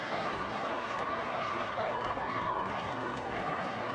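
Football stadium crowd: many voices shouting and cheering at once at a steady level.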